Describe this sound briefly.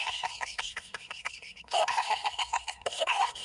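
Several bouts of rapid, high-pitched laughter, quick runs of short ha-ha pulses separated by brief pauses.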